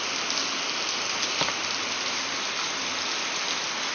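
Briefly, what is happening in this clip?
A steady rain-like hiss throughout.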